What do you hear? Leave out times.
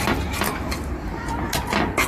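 Metal spoon scraping and clinking against a clear baking dish as thick glitter slime is stirred, an irregular string of sharp clicks and knocks.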